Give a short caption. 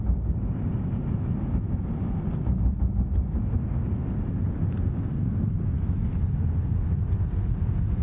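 Road and wind noise of a moving car heard from inside: a loud, steady low rumble with faint scattered ticks.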